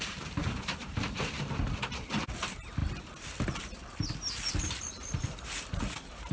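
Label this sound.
footsteps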